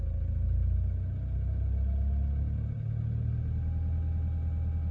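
Cold diesel engine idling, its idle speed rising gently from just under to just over 1,000 rpm as the idle-up engages. A brief click sounds at the very start.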